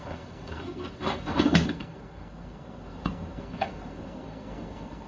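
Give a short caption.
Wooden spoon stirring and scraping potatoes in a sizzling curry in an aluminium pot, with short knocks against the pot.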